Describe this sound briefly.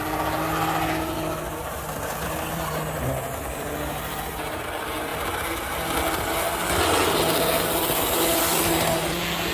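Vintage Bowser HO-scale PCC streetcar running laps on model railroad track: a steady low electric-motor hum with the rolling rattle of its wheels on the rails, running smoothly on its rebuilt drive.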